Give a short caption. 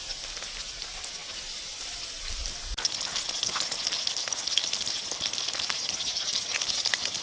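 Breaded chicken strips deep-frying in hot oil in a wok: a steady sizzle full of fine crackling pops.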